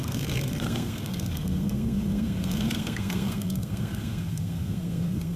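A steady low engine hum and rumble, with a few faint clicks over it.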